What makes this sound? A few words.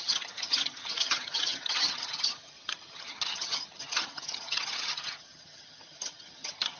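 engine; marble machine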